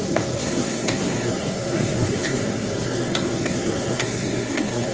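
Pork and tofu sizzling in a stainless steel wok as they are stir-fried with a wooden spatula, which knocks and scrapes against the pan in a scattering of sharp clicks.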